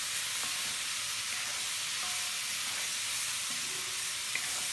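Vegetables sizzling steadily in a hot cast-iron wok while being stir-fried with a wooden spoon, just after soy sauce and oyster sauce have gone in.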